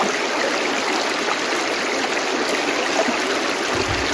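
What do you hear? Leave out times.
Brook (pârâu) flowing steadily: an even rush and babble of water.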